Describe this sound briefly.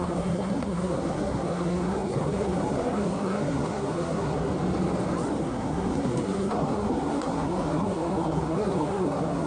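A vehicle engine runs steadily from on board while riding, with small changes in speed.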